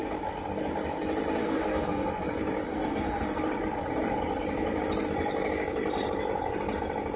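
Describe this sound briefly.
An engine idling steadily, giving an even drone with no revving.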